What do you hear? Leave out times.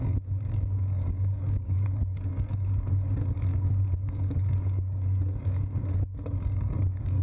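Steady low rumble of wind buffeting and road vibration picked up by a GoPro Hero 2 clamped to a bicycle's seat post as the bike rolls along a concrete path.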